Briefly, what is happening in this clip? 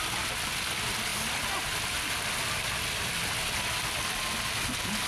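Steady rush of splashing water from small garden fountain jets.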